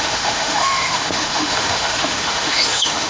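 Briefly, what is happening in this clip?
Steady rain falling and dripping on the ground. Five short, high-pitched chirps break through it at intervals.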